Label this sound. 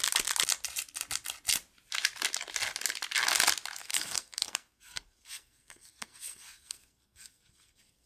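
booster pack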